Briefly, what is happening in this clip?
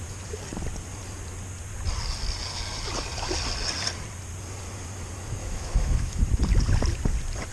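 River water flowing steadily, with a low rumble of wind on the microphone.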